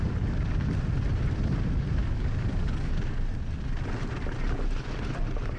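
Wind buffeting a helmet-mounted camera's microphone on a fast mountain bike descent at about 25 mph: a loud, uneven rushing rumble. Under it, the tyres crunch and rattle on a loose dirt and gravel road.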